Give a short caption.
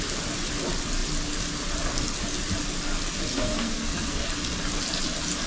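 Flour-coated squash strips frying in oil in a pot with the heat turned down: a steady sizzle, with a few light clicks as a fork turns them.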